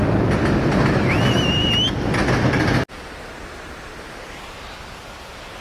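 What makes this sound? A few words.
river water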